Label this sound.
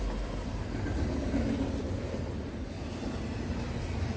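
freight train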